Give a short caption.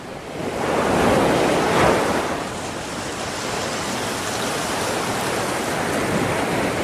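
Ocean surf breaking and washing over a shallow rocky reef.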